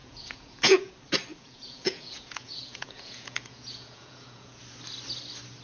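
A girl coughing three sharp times in quick succession, faked as a sign of being poisoned.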